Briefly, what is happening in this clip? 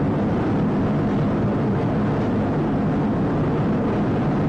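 Propane gas burners firing with a loud, steady rush, carrying a few faint steady hum tones.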